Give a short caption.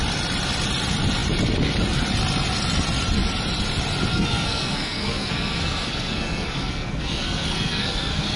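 Wind buffeting a phone microphone in gusts.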